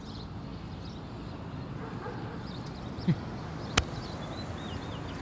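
Soundtrack ambience: a steady low rumbling noise with faint high chirps over it. A short, loud falling low tone comes about three seconds in, then a single sharp click about half a second later.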